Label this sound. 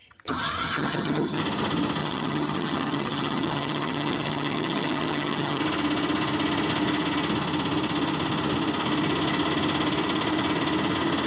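engine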